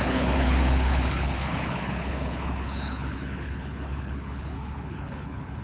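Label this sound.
vehicle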